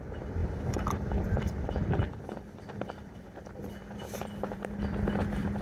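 Scattered light clicks and rustles of hands working a fishing rig while baiting the hook, over a faint steady low hum.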